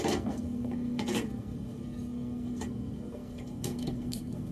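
Plastic grill wheel being fitted onto its steel axle: a handful of sharp knocks and clicks as it is handled, over a steady low hum that drops away near the end.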